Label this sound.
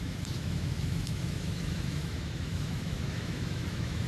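rumble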